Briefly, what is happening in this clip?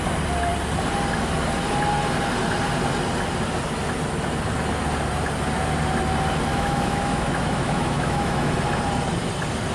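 Scania R580's V8 diesel engine running steadily at low speed, heard from inside the cab as a continuous low drone.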